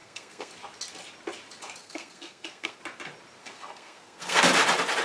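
Light clicks and rustling of ground dried herbs and a plastic bowl and funnel as the herbs are tipped into a glass jar. Near the end, a much louder rustling scrape lasting about a second and a half.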